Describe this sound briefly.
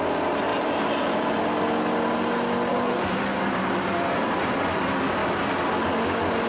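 Interior sound of a tuned Volvo 850 T5-R's turbocharged five-cylinder engine pulling at speed, with road noise. Its pitch climbs slowly and steps down a few times.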